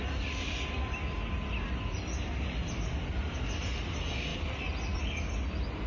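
Steady low rumble of idling WDG-4G diesel-electric locomotives, GE GEVO diesel engines, with birds chirping repeatedly over it.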